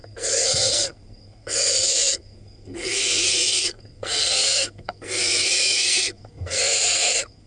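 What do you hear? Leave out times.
Barn owl nestlings screaming.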